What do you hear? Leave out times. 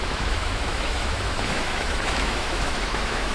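Steady outdoor hiss of woodland surroundings over a low rumble of wind on the microphone.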